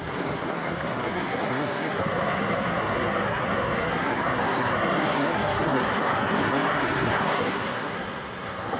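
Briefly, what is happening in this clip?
Atlantic surf breaking and washing up a sandy beach.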